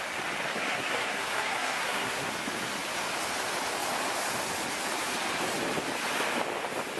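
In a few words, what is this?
ocean waves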